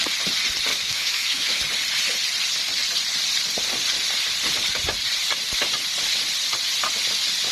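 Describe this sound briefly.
Eel pieces frying with chili in a hot wok: a steady, loud sizzle, with a metal spatula clicking and scraping against the pan as the food is stirred.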